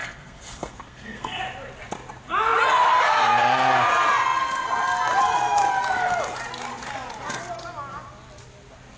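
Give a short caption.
Tennis balls struck by rackets and bouncing on a hard court during rallies, heard as scattered sharp pops.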